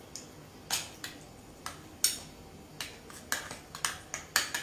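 Utensils clicking and tapping against a serving plate while food is arranged on it: a string of short, sharp clicks, the loudest about two seconds in, coming closer together near the end.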